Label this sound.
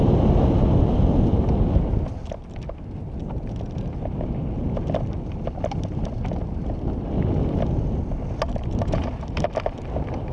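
wind noise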